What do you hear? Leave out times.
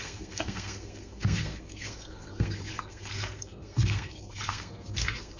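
A hand mixing diced potatoes, tomatoes, onions and chicken in a wet tomato-paste and yogurt sauce on a metal oven tray: squelching and scraping, with irregular knocks of food against the tray.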